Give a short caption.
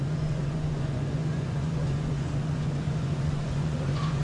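Open-air broadcast ambience with a steady low hum and no clear nearby events.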